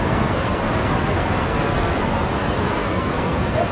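Steady rush of wind and breaking surf, with wind rumbling on the microphone.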